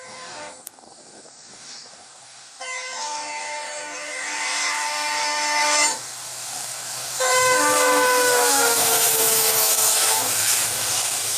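WDG4D diesel locomotive's multi-tone horn as it approaches at speed: two short toots, then a long blast of about three seconds, then a second long blast that drops in pitch as the locomotive passes close by. Under the horn, the rumble of the engine and of the coaches rolling past grows and carries on after the horn stops.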